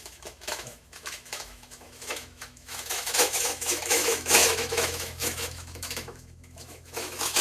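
Clattering and rustling of a costume chest shield being handled: a run of irregular clicks and knocks, busiest about halfway through and again near the end.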